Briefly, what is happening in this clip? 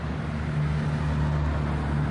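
Steady city street traffic.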